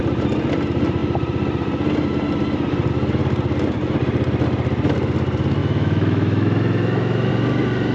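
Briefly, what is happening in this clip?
Suzuki V-Strom motorcycle engine running steadily on the move, its pitch drifting gently up and down as speed changes.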